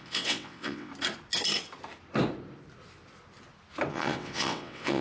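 A steel C-frame ball joint press and its adapter cups knocking and clacking against a truck's lower control arm as the press is fitted and repositioned by hand. There is a run of sharp metal knocks in the first two and a half seconds, a pause, then a few more about four seconds in.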